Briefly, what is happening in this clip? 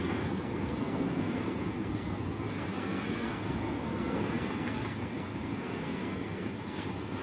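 A long freight train passing close by at speed.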